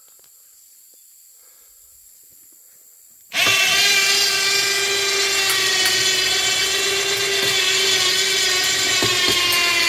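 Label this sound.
electric motor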